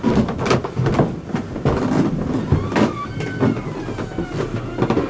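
Rapid, irregular knocks and clattering, with a short squeak about three seconds in.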